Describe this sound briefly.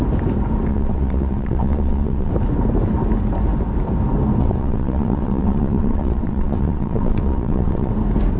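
A car cruising steadily, heard from inside the cabin: an even low drone of tyres on the road and the engine, with a steady hum underneath.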